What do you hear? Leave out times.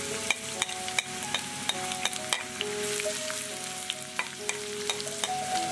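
Sliced onions sizzling as they drop into hot oil in a frying pan, with short clicks and scrapes of a wooden spatula pushing them off a plate and against the pan.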